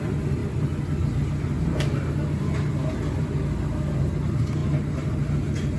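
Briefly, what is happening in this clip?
Steady low hum and rumble of restaurant background noise.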